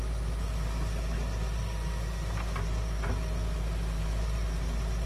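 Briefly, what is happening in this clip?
Doosan DX140W wheeled excavator's diesel engine running steadily while the machine swings and digs, with a few short knocks.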